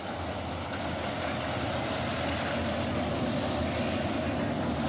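Engines of a field of dirt-track modified race cars running together around the oval, a steady dense engine sound that grows a little louder over the few seconds.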